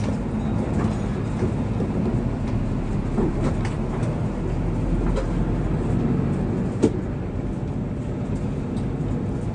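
Steady rumble of a Hino RK8 bus running on the road, its diesel engine droning low, with light rattles and a single sharp knock about seven seconds in.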